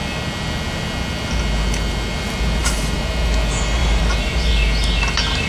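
Steady low background rumble with a few faint bird chirps and a single faint click about two and a half seconds in.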